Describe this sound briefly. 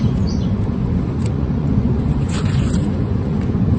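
Dry, papery garlic skins rustling and crackling in scattered bursts as fingers peel the soil-caked outer layers off a freshly dug garlic bulb. Under it runs a steady low rumble, and a few short, faint bird chirps come through.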